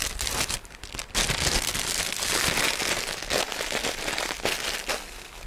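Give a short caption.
Clothing and its plastic wrapping rustling and crinkling as it is handled and folded, with small irregular crackles.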